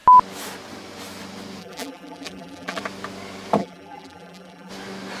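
A short, loud beep of a censor bleep near the start. Then a steady low hum with scattered light clicks and one sharper knock as the wooden backrest and support arms of a cedar lounge chair are handled.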